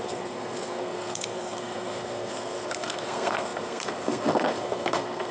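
Light handling clicks and rustles of solder wire and tools, then a sharper click and a short hissing burst about three and a half to four and a half seconds in as a small handheld soldering torch is lit.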